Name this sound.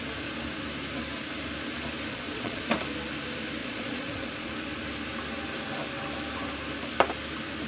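frying meat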